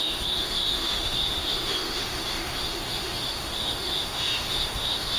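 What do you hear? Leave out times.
Crickets chirping.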